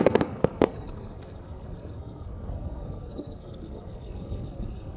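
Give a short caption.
Aerial firework shells bursting overhead.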